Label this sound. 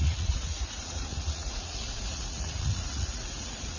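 meat sizzling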